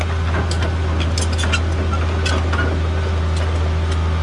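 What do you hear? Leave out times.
Cat 345B hydraulic excavator's diesel engine running steadily with a deep, even hum, with a few sharp clunks as the boom and bucket swing.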